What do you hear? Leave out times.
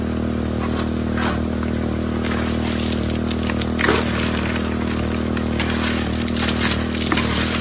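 Small engine-driven water pump running steadily.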